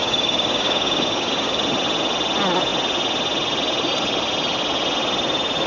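Steady high-pitched chorus of calling animals in the riverside vegetation, a continuous buzzing trill, with a brief sliding call about halfway through.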